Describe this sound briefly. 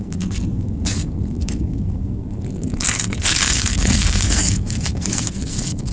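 Dry leaves and gravel rustling and crunching in irregular short bursts as a cat moves and rolls on them, over a steady low rumble.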